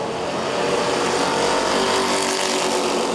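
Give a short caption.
Several stock-car engines racing around an oval, their pitch rising and falling as the cars accelerate and lift.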